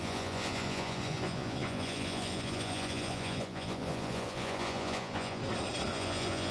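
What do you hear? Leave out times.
Tram approaching and passing on a curve.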